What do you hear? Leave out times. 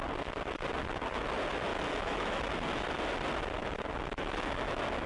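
Freight train cars rolling past a ground-level microphone just inches from the train: a loud, unbroken rumble with heavy wind buffeting from the train's slipstream.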